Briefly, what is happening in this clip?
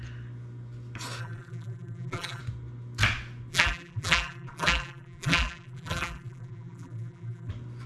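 Knife chopping onion on a cutting board, in irregular single strokes with pauses.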